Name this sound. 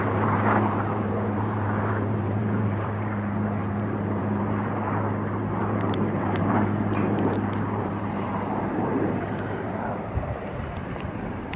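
helicopter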